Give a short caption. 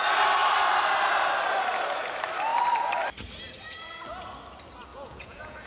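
Live court sound from a basketball game in a gym: a ball bouncing on the hardwood floor, short squeaks of sneakers, and players' voices calling out.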